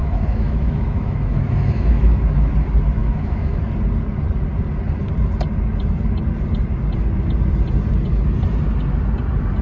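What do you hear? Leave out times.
Road noise and engine rumble inside a moving car's cabin.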